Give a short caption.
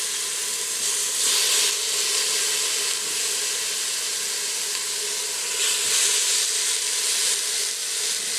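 Chicken thighs sizzling as they sear in the hot stainless-steel inner pot of an Instant Pot on the sauté setting: a steady frying hiss.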